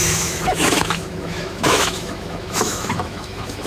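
Freshly landed Humboldt squid on a wet boat deck: a few sudden wet slaps and splatters about a second apart, over a steady low hum.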